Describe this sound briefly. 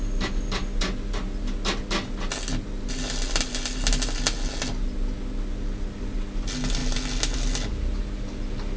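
Electric arc welding tack-welding the joints of wrought-iron scrolls.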